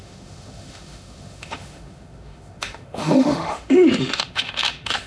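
A woman makes two short, throaty vocal sounds a little over two and a half seconds in, the second louder, just after drinking soda. A run of small clicks and crackles follows as the plastic bottle is handled.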